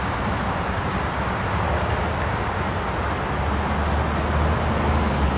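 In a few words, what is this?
machinery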